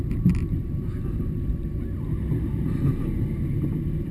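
Car driving along a narrow lane, heard from inside the cabin with the camera on the dashboard: a steady low rumble of engine and tyres, with a couple of light knocks about half a second in.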